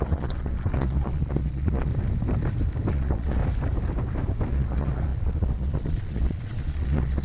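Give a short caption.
Wind buffeting an action camera's microphone on a moving e-bike, a loud, steady roar, with frequent short knocks and rattles from the bike jolting over a rough, muddy lane.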